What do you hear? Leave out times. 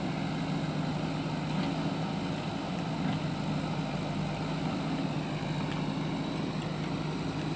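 JCB backhoe loader's diesel engine running steadily at low throttle.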